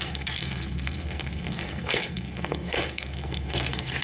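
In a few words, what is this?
slime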